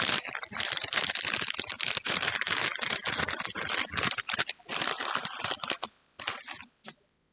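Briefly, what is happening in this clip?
Close-miked ASMR sounds: dense, rapid crackling and clicking from objects handled right at the microphone.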